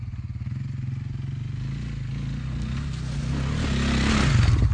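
1986 Honda FourTrax ATV's single-cylinder four-stroke engine running steadily as the quad rides across rough ground, getting louder near the end as it comes up close with a rush of noise.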